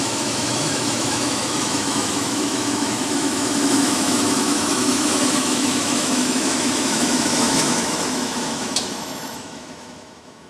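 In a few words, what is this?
air blower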